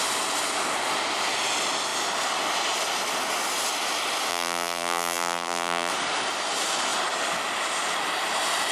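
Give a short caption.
Jet airliner engines running steadily: a continuous loud rush with a thin, steady whine on top.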